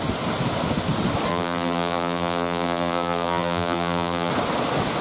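Waterfall pouring into a rocky plunge pool close by: a steady, unbroken rush of falling water.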